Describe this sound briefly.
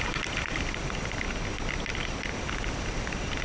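Light, irregular ticking and pattering of water drops and small splashes around a sea kayak, over a low steady wind rumble on the microphone.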